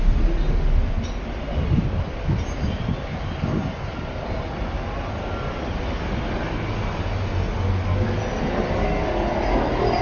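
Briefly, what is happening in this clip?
Town street ambience with cars passing along the road.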